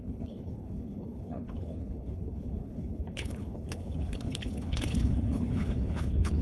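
Low steady rumble with a run of sharp crackles and wet taps in the second half, as a fishing handline is worked over the side of a wooden canoe.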